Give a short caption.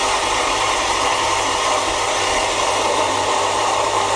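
Mini lathe running with its chuck spinning while turning an aluminium workpiece: a steady motor hum with a constant tone and a wide hiss.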